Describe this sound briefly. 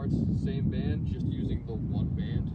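A voice talking throughout, over heavy wind rumble on the microphone.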